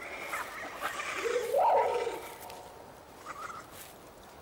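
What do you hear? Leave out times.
Calls of a Mononykus as sound-designed for a dinosaur documentary.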